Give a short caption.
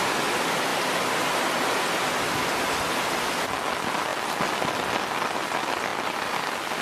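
Steady heavy rain falling on leaves and the ground, a dense, even hiss of drops.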